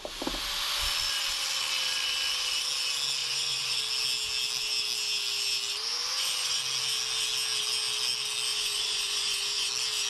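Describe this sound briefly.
Electric angle grinder grinding a V-groove into a crack in a cast iron pump housing, ready for brazing.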